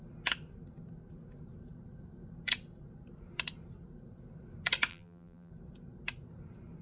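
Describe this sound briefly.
Magnetic bean-shaped fidget slider, its halves slid apart and snapping back into place.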